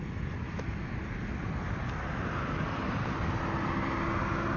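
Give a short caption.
Military aircraft engines running at takeoff power.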